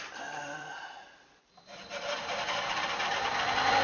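A click, then about two seconds in a milling machine's spindle motor starts and runs up to speed: a steady machine noise with a high whine, growing louder over a couple of seconds and then holding.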